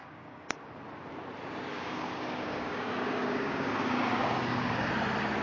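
Street traffic: a car's engine and tyre noise growing louder over the first few seconds and then holding steady. A single sharp click comes just under a second in.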